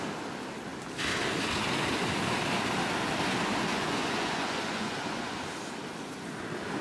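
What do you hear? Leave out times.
Ocean surf washing onto a beach.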